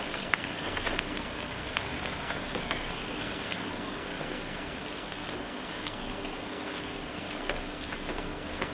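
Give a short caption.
Water spinach, tempeh and egg sizzling in a hot wok as they are stir-fried with a slotted metal turner.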